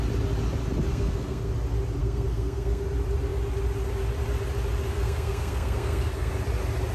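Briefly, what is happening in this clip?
Tour ferry's engine running steadily: a low rumble with a constant hum, under an even rushing noise.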